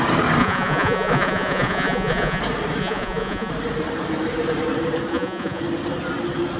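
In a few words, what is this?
traffic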